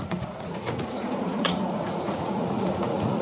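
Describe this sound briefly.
Footsteps in slippers on wooden floors and stairs: scattered taps and knocks.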